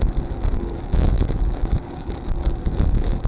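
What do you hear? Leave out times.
Road traffic of auto-rickshaws, cars and motorbikes heard from a moving bicycle, with wind rumbling and buffeting on the microphone, the loudness jumping up and down throughout.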